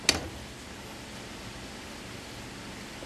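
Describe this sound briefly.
Tailor's hose-fed steam iron in use on suit fabric.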